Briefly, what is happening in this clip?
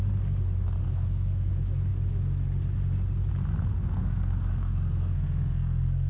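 Off-road 4x4's engine running steadily at low revs, its pitch rising and falling a little with the throttle, with scattered knocks and rattles from the vehicle over the rough track.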